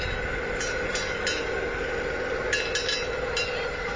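Electric screw oil press crushing peanuts, running with a steady hum and scattered sharp clicks.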